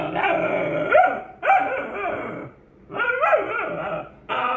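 A Great Dane puppy and a German Shepherd play-fighting with loud, drawn-out barks and yowls whose pitch slides up and down. The puppy's dog "talking" comes in about four bursts with short breaks between them.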